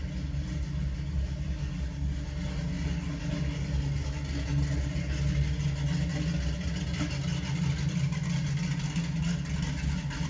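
V8 (351 Cleveland) of a 1970 Boss 302 Mustang idling steadily, heard at the tailpipes, exhaling through FPA headers, a Dr. Gas X-pipe crossover and Dr. Gas SpinPro mufflers.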